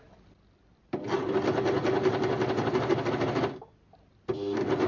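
Bernette B42 Funlock coverstitch machine stitching fabric with two needles threaded. It runs fast for about two and a half seconds starting a second in, stops briefly, then gives one short burst near the end.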